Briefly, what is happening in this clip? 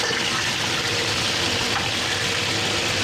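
Fish frying in hot oil in a steel wok, a steady sizzle, with scattered clicks and scrapes of a metal ladle turning the fish against the pan.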